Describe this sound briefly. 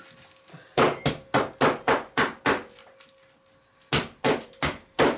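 Double-bit axe chopping through a package of sausage onto a wooden butcher-block counter: a single strike.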